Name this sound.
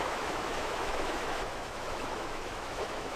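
river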